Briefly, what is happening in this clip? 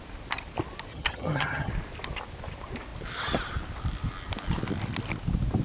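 Spinning reel being cranked against a hooked fish, its gears whirring and ratcheting.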